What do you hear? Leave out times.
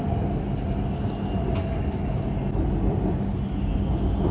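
Steady rumble of a BTS Skytrain car running along the elevated track, heard from inside the cabin.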